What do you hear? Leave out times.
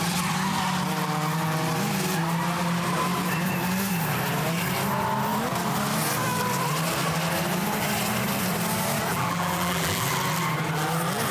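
A professional drift car's engine revving up and down over and over as it slides through the corners, with its tyres screeching and skidding throughout.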